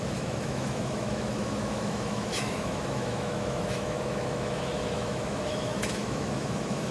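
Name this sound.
plasma cutter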